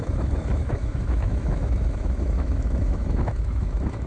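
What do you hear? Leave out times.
A vehicle driving along: a steady low engine and road rumble with wind noise over it.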